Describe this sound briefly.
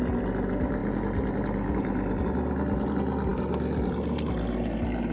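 Brushed electric motor (Holmes Hobbies Trailmaster 550) and geared drivetrain of a 1/8-scale RC crawler running steadily as the truck drives over dirt, with a few faint ticks scattered through.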